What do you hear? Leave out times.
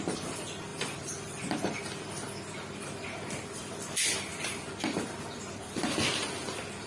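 ASUS laptop touchpad clicking.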